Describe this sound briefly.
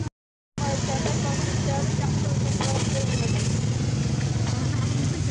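Motor engine running steadily nearby.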